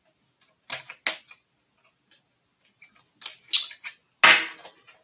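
A few short, sharp clicks and taps, then a louder knock about four and a half seconds in: trading card packs and cards being handled and set down on a table.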